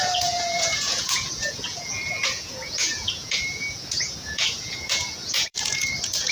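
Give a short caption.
Scattered sharp knocks, cracks and rustling of bamboo stems being cut and handled in a thicket.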